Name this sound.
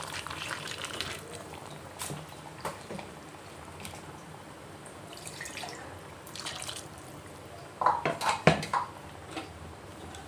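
pouring water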